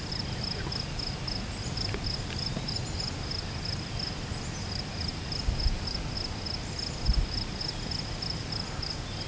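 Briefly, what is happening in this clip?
A steady, high-pitched, rapidly pulsing insect trill that goes on throughout, over a low rumble.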